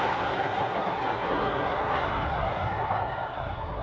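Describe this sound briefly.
Class 37-hauled Network Rail infrastructure monitoring train passing and going away, its steady wheel-on-rail rumble fading gradually.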